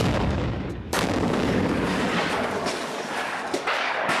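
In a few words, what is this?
explosion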